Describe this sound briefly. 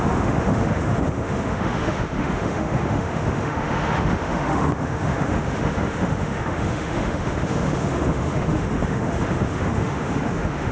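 Steady, loud wind rush buffeting the microphone at motorway speed on a Honda CBR600RR sportbike, with the bike's inline-four engine holding an even note underneath.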